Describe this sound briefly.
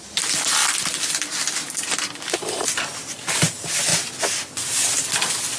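A few faint clicks.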